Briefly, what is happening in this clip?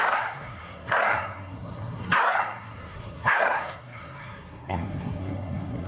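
Two corgis squabbling: repeated sharp barks between long stretches of low, continuous growling.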